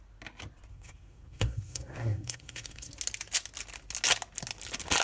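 Foil trading-card pack being torn open and crinkled by hand: a few light clicks of card handling, then from about two and a half seconds in a dense, rapid crackling and rustling of the wrapper.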